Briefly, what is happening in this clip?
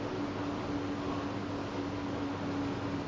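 A minibus running, heard from inside the cabin: a steady engine drone holding one pitch, with road and wind noise beneath it.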